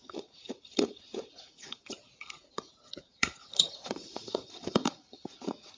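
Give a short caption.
A person biting and chewing hard, brittle pieces close to the microphone.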